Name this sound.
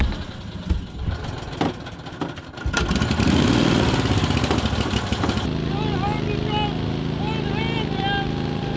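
ATV engine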